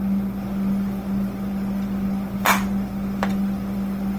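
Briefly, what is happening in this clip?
Hand tools clicking and tapping during engine work, about fourteen sharp isolated clicks at irregular intervals, over a steady low hum.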